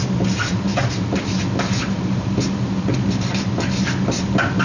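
Marker writing on a paper chart: a run of short, scratchy strokes as letters are formed, over a low steady hum.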